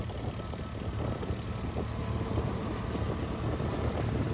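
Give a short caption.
Ford 4000 tractor engine running as the tractor drives across grass.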